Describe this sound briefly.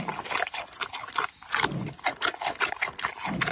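Giant panda biting and chewing a bamboo shoot: a rapid, irregular run of crisp crunches and tearing sounds.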